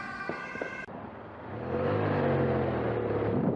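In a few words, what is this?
siren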